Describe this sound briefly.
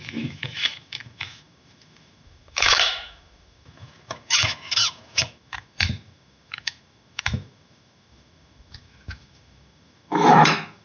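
Workbench handling noises: a couple of knocks.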